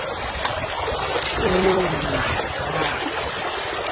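Water sloshing and splashing as a metal chain is worked by hand through shallow muddy water, with a few sharp clinks from the chain.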